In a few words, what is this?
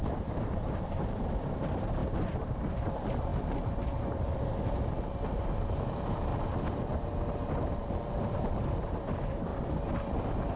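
motorcycle engine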